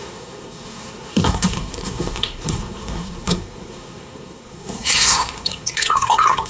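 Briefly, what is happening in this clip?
Chef's knife cutting through raw sweet potato and striking a plastic cutting board.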